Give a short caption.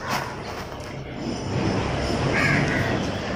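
Crows cawing several times.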